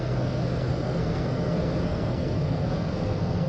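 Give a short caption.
Cessna 208B Caravan's turboprop engine and propeller running steadily, heard inside the cockpit, with a low steady drone and a hum.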